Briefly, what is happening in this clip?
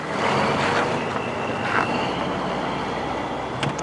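Pickup truck engine idling.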